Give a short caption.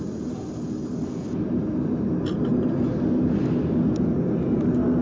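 20 W fiber laser marking machine running with a steady low hum and drone while it marks.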